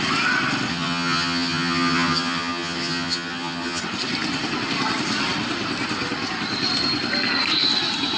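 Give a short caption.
Busy outdoor street ambience of people's voices and chatter with a vehicle engine behind them, heard as a video played back on a phone.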